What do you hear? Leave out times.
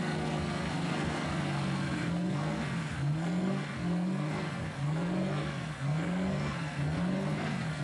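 Mega mud truck engine working hard through deep mud, held at a fairly steady high rev for most of the time.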